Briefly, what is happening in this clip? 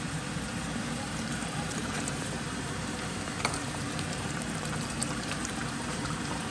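Mutton braising in a pot of korma, a steady low bubbling and sizzling, with a few sharp clicks scattered through it.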